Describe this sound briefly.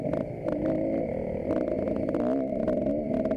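On-board enduro motorcycle engine, revving up and down over and over as the throttle is worked on a rough trail, with frequent sharp knocks and clatter from the bike over the rough ground.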